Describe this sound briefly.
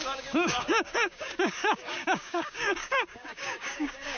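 Men's voices.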